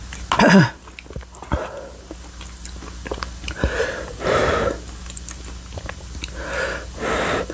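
Close-miked chewing and wet mouth noises from eating chewy tteokbokki rice cakes in a creamy rosé sauce. There is a loud, short mouth sound about half a second in.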